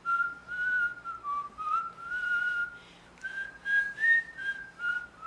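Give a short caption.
A person whistling a slow tune in short phrases.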